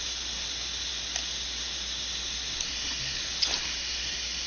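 Steady microphone hiss and low hum, with a few faint, scattered clicks from working a computer keyboard and mouse.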